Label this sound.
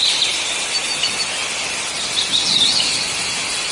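bird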